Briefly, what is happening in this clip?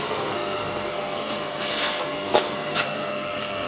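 Steady electrical mains hum and buzz from a powered steel-mill cut-to-length control panel, with a few short sharp clicks scattered through it.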